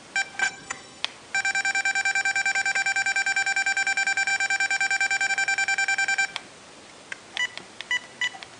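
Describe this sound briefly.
XP Deus metal detector remote control beeping as its buttons are pressed through the settings menus.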